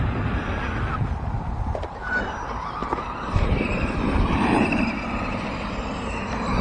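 Radio-controlled trucks driving on a dirt track. A faint motor whine rises and falls with the throttle over a low rumble, with a sharp click shortly after the start.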